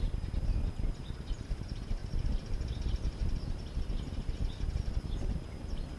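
Small birds chirping and twittering in short calls throughout, with a rapid run of repeated high notes through the middle, over a low fluctuating rumble of wind on the microphone.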